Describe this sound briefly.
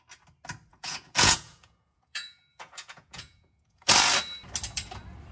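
A hand ratchet and socket clicking on the rear differential brace bolts, with metal tool clinks, as the bolts are tightened a little at a time.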